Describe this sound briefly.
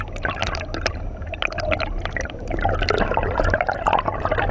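Shallow river current heard through an underwater camera.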